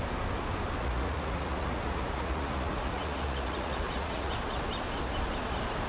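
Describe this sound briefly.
Steady rush of a shallow river running over rocky shoals.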